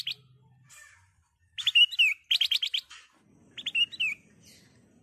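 Caged ruby-throated bulbul (kutilang emas) singing: three loud phrases about two seconds apart, each a quick run of clipped notes and a short warbling whistle. A faint low hum runs underneath.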